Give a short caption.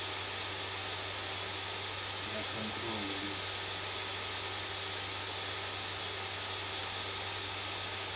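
Steady high-pitched hiss and a low electrical hum.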